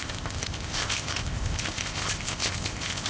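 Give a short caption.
Plastic snack wrappers crinkling and crackling irregularly as monkeys grab and handle the packets, with two brief faint squeaks.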